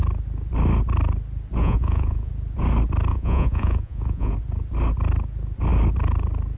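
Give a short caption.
Siamese cat purring steadily in an even, pulsing rhythm.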